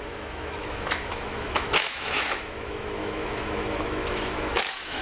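Power tool fitted with a 12 mm socket, running steadily as it backs out a timing-cover bolt on an engine, with two short harsh bursts about one and a half and four and a half seconds in.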